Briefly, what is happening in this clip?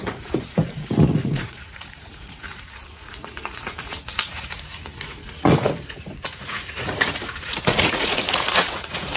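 Plastic packaging and bubble wrap crinkling and rustling as small still parts are unpacked, with a few sharp knocks of parts being set down on the workbench.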